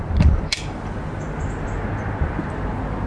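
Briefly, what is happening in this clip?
Garden ambience: a steady low rumble with faint short bird chirps now and then.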